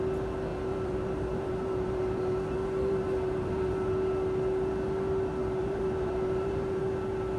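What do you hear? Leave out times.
A steady single-pitched hum that holds one note throughout, over a constant background hiss.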